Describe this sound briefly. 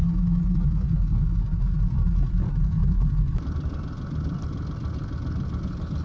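Small Nissan outboard motor running steadily at trolling speed, a low rumble.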